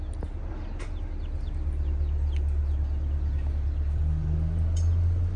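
Low engine rumble of a nearby motor vehicle, swelling from about two seconds in to its loudest near the end.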